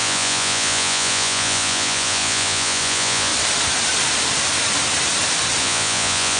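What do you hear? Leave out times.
Waterfall pouring into a plunge pool.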